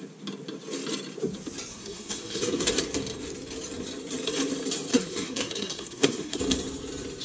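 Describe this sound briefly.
Nichrome wire being pulled through the holes of an icemaker's ice cube cutter grid, rasping and scraping against the metal frame, with scattered clicks and a few louder knocks.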